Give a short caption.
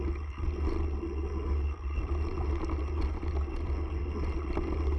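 Mountain bike rolling fast down a gravel trail: a loud, steady rush of wind buffeting the handlebar-mounted camera's microphone over the rumble of tyres on gravel, with scattered clicks and rattles from the bike.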